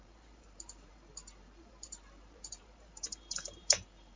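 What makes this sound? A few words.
computer mouse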